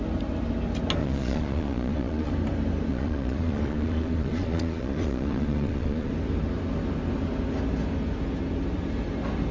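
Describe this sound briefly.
Heavy excavator diesel engine running steadily with an even low hum, with a few faint clicks over it.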